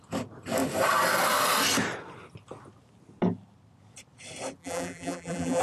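Two passes of a Quangsheng Luban No 4 smoothing plane along the edge of a board, each a hissing stroke of a second and a half or two as the blade peels off a shaving, with a few light knocks between them. These are test cuts just after the lateral adjustment lever was nudged to even out a cut that was running heavy on one side.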